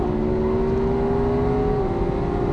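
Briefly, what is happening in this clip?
Supercar engine under full-throttle acceleration, heard from inside the cabin: the engine note climbs steadily in each gear and drops back at each of several quick upshifts.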